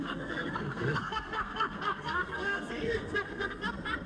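Studio audience laughing, many voices at once, breaking out suddenly and carrying on, with one man close by laughing heartily.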